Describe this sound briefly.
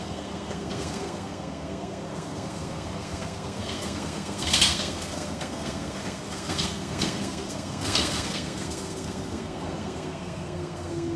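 Inside a city bus on the move: a steady drivetrain hum and road rumble.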